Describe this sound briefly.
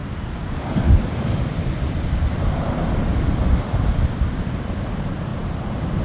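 Ocean swell washing and foaming over a rock ledge, with wind buffeting the microphone.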